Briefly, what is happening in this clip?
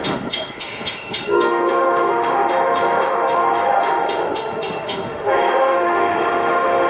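Amtrak passenger locomotive's horn sounding a series of long blasts, with a shorter one between, as the southbound train approaches and passes.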